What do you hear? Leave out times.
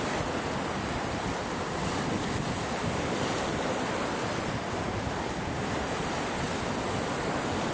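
Lake Superior waves breaking and splashing against a flat rock shoreline in a continuous wash that swells and eases, with strong wind rumbling on the microphone.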